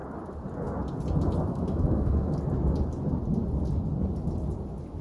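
Loud thunder rolling through a rainstorm, building to its loudest about two seconds in and then easing, with rain falling throughout.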